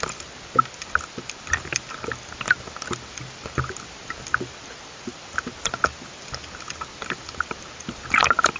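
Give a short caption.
Underwater clicks and knocks heard through a speargun-mounted camera, scattered and irregular, with one sharp knock.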